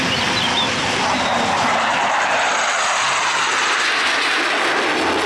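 Jet engine roar of two fighter jets flying past, a steady rushing noise that cuts off suddenly near the end.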